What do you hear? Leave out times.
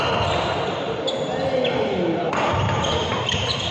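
Badminton doubles rally.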